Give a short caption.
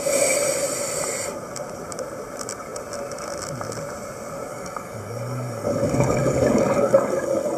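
Scuba breathing heard underwater through a regulator.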